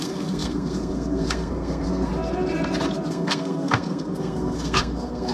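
Raw shrimp being laid and squished into a pan of milk by gloved hands, with soft wet pats. A few sharp clicks and taps as the pans and flour bowl are handled, the loudest a little after four and again after four and a half seconds in.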